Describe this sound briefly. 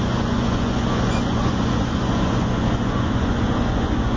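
Mercedes-Benz OF-1721L city bus's diesel engine running under way, heard inside the bus over road noise.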